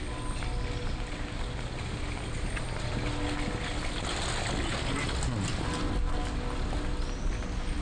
walking in the morning time along the keizergracht channel in the direction of the church morning bells
international city scapes - social ambiences and topographic field recordings